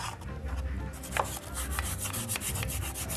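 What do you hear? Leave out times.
Small bristle brush scrubbing in quick repeated strokes over a scooter's grimy engine crankcase, working in a wet cleaning solution meant to lift baked-on crust.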